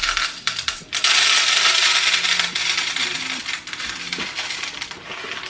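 Hard wax beads poured from a packet into a wax-warmer pot: a stream of small pellets rattling into the pot for about two seconds, then thinning to scattered clicks, with some crinkling of the packet.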